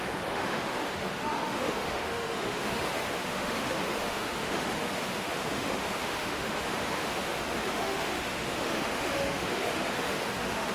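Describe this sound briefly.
Steady rushing and splashing of churned water as a dragon boat crew paddles hard in an indoor paddling tank.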